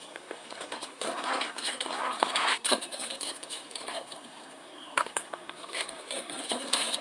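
Havanese puppies scrambling and tussling on wooden deck boards: an irregular run of claw clicks, scrapes and scuffles.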